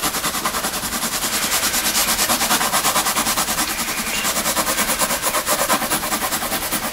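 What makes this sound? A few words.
drawing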